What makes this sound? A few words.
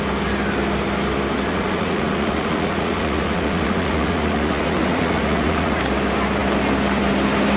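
outboard motor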